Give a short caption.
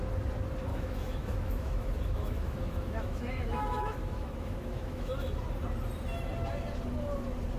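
Coach bus engine running with a steady low rumble, heard from inside the cabin as the bus pulls out and drives along the road.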